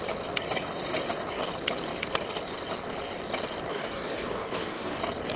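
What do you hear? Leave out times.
Bicycle riding along a paved trail: steady tyre and road noise.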